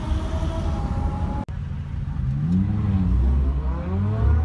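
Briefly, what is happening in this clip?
Supercar engines revving hard and accelerating, their pitch climbing and falling back again and again as they shift through the gears, heard from a car following close behind.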